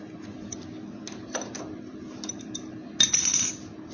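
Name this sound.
wrench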